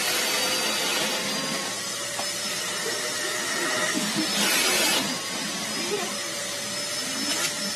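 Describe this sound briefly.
Vacuum cleaner switched on.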